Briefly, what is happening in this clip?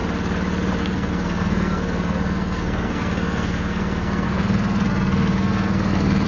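Small canal boat's engine running steadily with a low, even hum.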